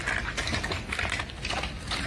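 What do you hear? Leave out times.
A steel plastering trowel scraping over a wet cement skim coat (aci) on a plastered pillar, in a quick, uneven run of short strokes.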